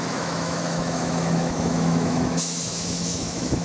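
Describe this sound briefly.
Class 168 Clubman diesel multiple unit departing under power.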